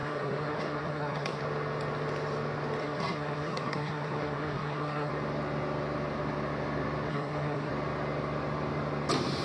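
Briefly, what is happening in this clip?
Double-chamber vacuum packaging machine running with a steady mechanical hum from its vacuum pump.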